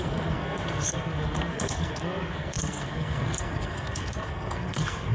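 BMX bike tyres rolling on a concrete skatepark bowl with a steady low rumble, broken by a few sharp clacks of the bike landing and knocking on the concrete and coping: near the start, twice around one and a half to two and a half seconds in, and again about four and a half seconds in.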